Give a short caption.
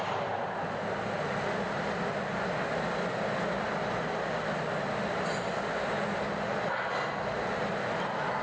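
Steady drone of heavy machinery aboard a container ship during crane unloading, with a low hum and a few faint metallic knocks.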